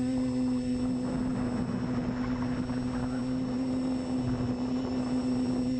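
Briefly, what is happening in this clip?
Electric motors and propellers of a multirotor drone whining steadily in flight, heard through its onboard camera.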